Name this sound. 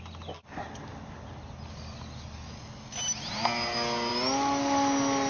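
dog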